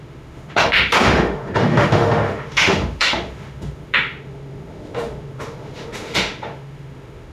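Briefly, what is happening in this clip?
Pool balls being shot.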